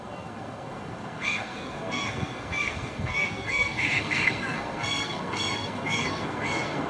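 A gull calling repeatedly: about a dozen short, arched calls, roughly two a second, starting about one and a half seconds in, over a steady background hiss.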